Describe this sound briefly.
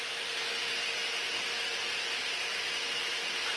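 CNC fabrication machine's saw motor, driving a 22-inch blade from a variable frequency drive, spinning up with a soft start.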